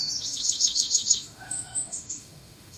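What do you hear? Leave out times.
Small birds chirping, with several fast, high trills and runs of chirps. Sharp snaps and rustling of leafy greens being picked by hand are heard throughout.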